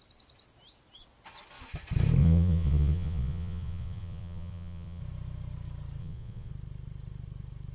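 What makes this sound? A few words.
car exhaust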